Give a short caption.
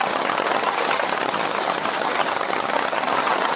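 Heavy rain falling steadily on wet streets: an even hiss packed with tiny ticks of drops landing.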